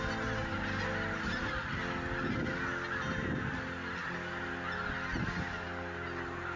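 A large flock of wild geese calling in flight, a dense chorus of many overlapping honks with a few louder single calls standing out.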